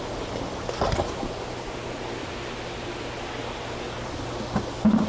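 Steady hiss of water running through the recirculating fish-tank system, broken by two short sharp sounds, about half a second in and about four and a half seconds in, while a German Shepherd mouths a dead fish on the floor.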